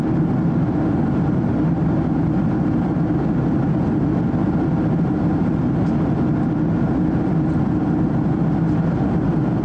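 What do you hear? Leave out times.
Steady cabin noise inside a Boeing 767-300 jet airliner in flight: the low drone of its twin jet engines blended with the rush of air past the fuselage, even and unchanging.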